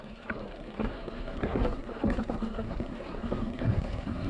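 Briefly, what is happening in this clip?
Mountain bike riding over a rough dirt trail.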